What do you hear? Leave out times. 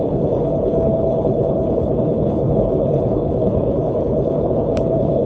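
Steady low rumble of engine and tyres heard inside a truck's cab at highway speed.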